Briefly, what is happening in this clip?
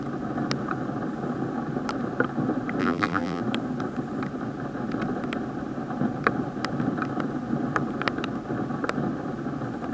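Raindrops tapping irregularly on a plastic action-camera waterproof housing, sharp scattered ticks over a steady muffled hiss heard through the sealed case.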